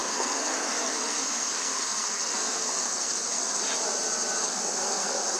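Airbus A321-211 jet, with CFM56-5B engines, passing low overhead: a steady rushing engine noise with no rise or fall, under a constant high-pitched hiss.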